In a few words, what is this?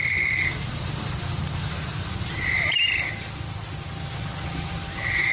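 parrot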